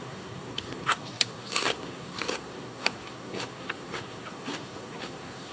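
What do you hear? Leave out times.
Close-up mouth sounds of chewing and biting crisp raw vegetables.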